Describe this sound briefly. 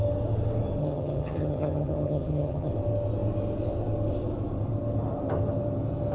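Old elevator car travelling down.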